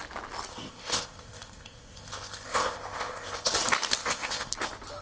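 Small metal parts in plastic bags, boat circuit breakers and anodes, jingling and rustling as they are shaken out of a knit Christmas stocking onto a carpeted floor, in a string of short clinks.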